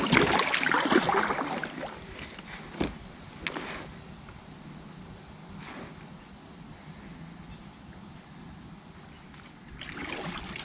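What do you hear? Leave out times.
Kayak paddle strokes dipping and splashing in calm river water.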